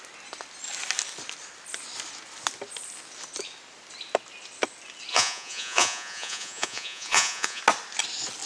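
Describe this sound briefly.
Hatchet chopping and splitting a partly rotten ash log into firewood and kindling.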